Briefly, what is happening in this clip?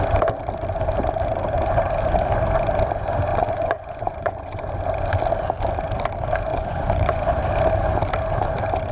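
Mountain bike riding a gravelly dirt track, a steady rumble of tyres on stones, frame rattle and wind on the camera.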